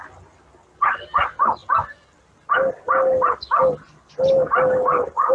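A dog barking in quick runs of several short barks, with brief pauses between the runs.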